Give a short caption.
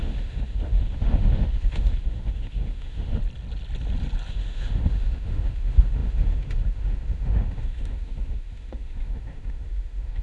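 Wind buffeting the microphone on a small fishing boat on open water, with the rumble of boat and water noise underneath.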